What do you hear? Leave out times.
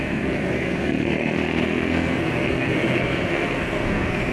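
Yamaha scooter engine running steadily while riding at about 50 km/h amid motorcycle traffic.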